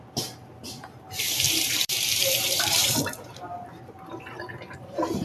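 A water tap running for about two seconds, a steady hiss of water that starts and stops abruptly.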